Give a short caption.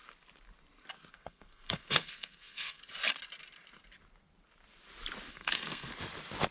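Packed snow crunching and rustling in irregular bursts as a person crouches and shifts his weight, with scattered small clicks and knocks from handling a wooden ice-fishing tip-up.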